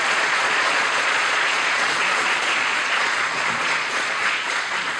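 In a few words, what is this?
audience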